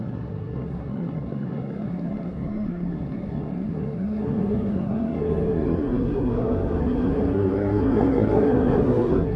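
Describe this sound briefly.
Ducati Multistrada V4 Rally's 1158 cc V4 engine and exhaust under way, heard from the rider's seat.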